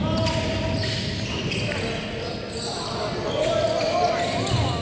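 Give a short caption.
Game sounds on a hardwood gym floor: a basketball bouncing as it is dribbled, sneakers squeaking in short bursts, and players' and spectators' voices, all echoing in the large gym.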